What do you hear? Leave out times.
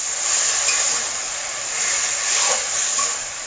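Boiled taro greens (kochu shaak) hitting hot oil and spices in a metal kadai.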